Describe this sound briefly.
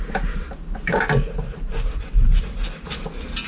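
Irregular small clicks and metallic taps from hand tools and metal parts being handled on the trench rammer's foot and bellows-boot assembly.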